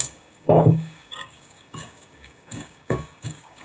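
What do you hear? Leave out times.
Water poured from a glass into a ceramic bowl of jowar flour.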